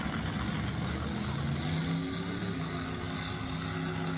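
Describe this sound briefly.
Monster truck engines running and revving.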